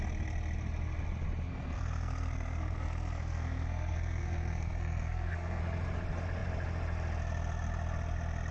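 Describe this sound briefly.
Eicher 380 tractor's diesel engine running steadily as it pulls a trailer loaded with sacks out of a muddy field.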